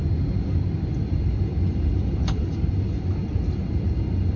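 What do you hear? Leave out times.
Steady low cabin rumble inside a Boeing 737-900 taxiing after landing: its CFM56-7B engines at low power and the wheels rolling over the taxiway, with a faint steady high whine.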